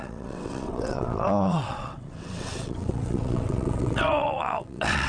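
A rider groaning twice in pain after a crash, his foot caught under the fallen dirt bike, with the bike's engine still running at a low idle underneath.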